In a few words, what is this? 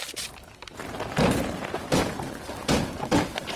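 fire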